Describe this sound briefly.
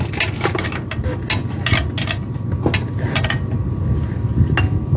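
Irregular metallic clicks and clinks of a spanner working the bolts of an engine's balancer shaft housing, over a steady low hum.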